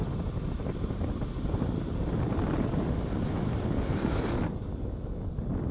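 Motorcycle engine running with wind buffeting the microphone as the bike rides along a dirt lane; the sound eases a little about three-quarters of the way through.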